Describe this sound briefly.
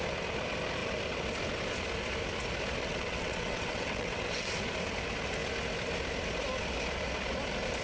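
Engine idling steadily, an even mechanical hum that does not change in pitch.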